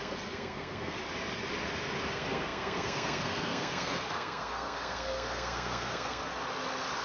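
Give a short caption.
First-generation British Rail diesel multiple unit passing close by, its underfloor diesel engines running and its wheels rolling on the rails.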